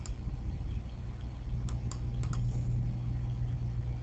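Computer mouse clicking: a few short, sharp clicks, mostly in pairs, with one pair near the start and several more around two seconds in, over a steady low hum.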